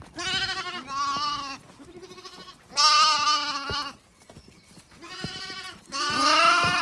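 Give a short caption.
Zwartbles lambs bleating, many wavering calls one after another with short gaps between, as hungry lambs do when expecting their evening feed.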